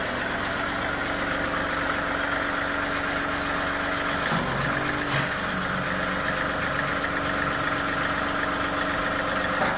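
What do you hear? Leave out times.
John Deere compact tractor's diesel engine running steadily at idle.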